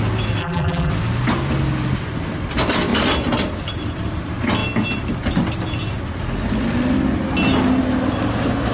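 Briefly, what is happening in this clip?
Heavy diesel dump truck engine running steadily.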